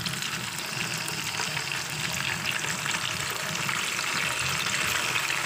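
Salted dried fish sizzling and crackling in a little hot oil in a wok as the pieces are laid in, with many small pops and a slow rise in level.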